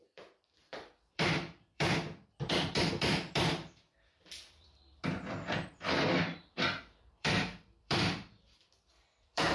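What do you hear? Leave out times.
A long series of hard blows on wooden kitchen units being smashed.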